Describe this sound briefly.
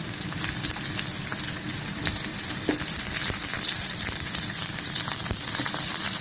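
Sliced shallots, garlic, lemongrass and whole spices sizzling steadily in hot oil in a stainless steel wok, with a spatula scraping and clicking against the metal now and then.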